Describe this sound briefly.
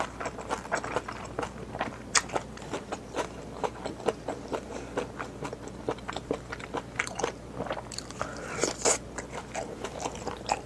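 Close-miked chewing and biting of a lettuce wrap and spicy braised pig's trotters, with many small wet mouth clicks and crunches.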